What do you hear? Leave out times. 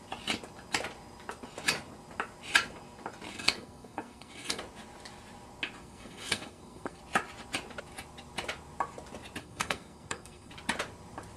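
Straight carving knife paring shavings off the outside of a wooden bowl.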